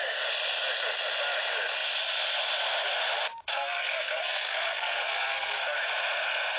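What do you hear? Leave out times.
Loud FM radio static from a handheld transceiver receiving the SO-50 amateur satellite's downlink.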